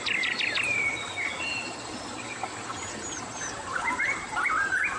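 Small birds chirping and twittering, many short quick chirps with a few gliding whistles, thinning out in the middle and picking up again near the end.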